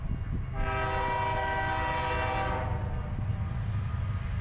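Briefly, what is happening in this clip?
Air horn of an approaching BNSF ES44AC diesel locomotive sounding for a grade crossing.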